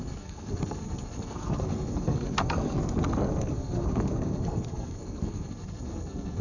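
Wind buffeting the microphone: a loud, uneven low rumble that swells and dips throughout, with a single sharp click nearly two and a half seconds in.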